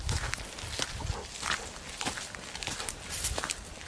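Footsteps on a gravel track at a walking pace, with a step roughly every half second.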